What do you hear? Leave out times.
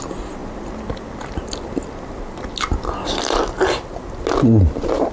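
Crisp raw green mango being bitten and chewed: a steady run of crunches and wet chewing.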